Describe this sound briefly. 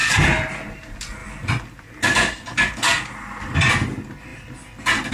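Kitchen clatter.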